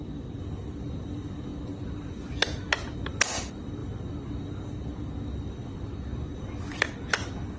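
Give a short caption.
Plastic-wrapped supplies rustling and clicking as they are handled and packed into clear acrylic drawers.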